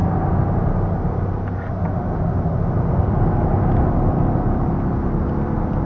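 80 PS Ford Fiesta's engine running steadily with tyre and road noise while driving at speed, heard from inside the cabin.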